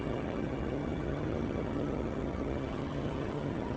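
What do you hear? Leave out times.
Steady interior noise of a Singapore MRT Circle Line train carriage: a low rumble with a faint steady hum.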